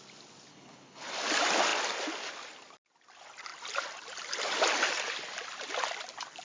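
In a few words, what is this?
water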